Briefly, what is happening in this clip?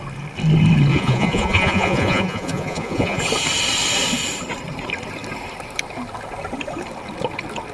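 Scuba regulator breathing heard underwater.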